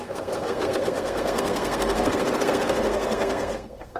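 Home sewing machine stitching steadily at speed, its needle going in a rapid, even rhythm as it quilts an arc along a ruler, then stopping shortly before the end.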